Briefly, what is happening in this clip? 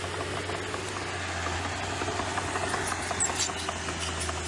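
Diesel engine of a small earthmoving machine running steadily with a low hum, with rattling and clanking throughout.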